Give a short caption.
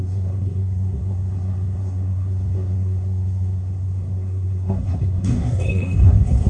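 Keio 8000 series train's Hitachi GTO-VVVF inverter whining downward in pitch as the train slows under braking.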